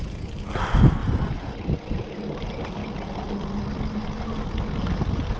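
Mountain bike rolling on a concrete road: a steady drone from the tyres with wind rush on the microphone, and a thump from the bike about half a second in.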